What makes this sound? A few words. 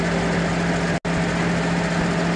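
diesel locomotive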